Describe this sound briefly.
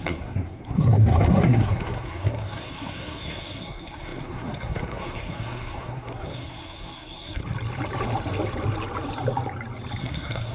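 Scuba diver's exhaled breath bubbling out of the regulator underwater.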